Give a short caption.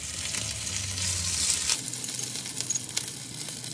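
Steamed pork dumplings (momo/gyoza) sizzling as they pan-fry in a little hot oil in a small square non-stick pan, with a few light clicks as chopsticks set them down against the pan.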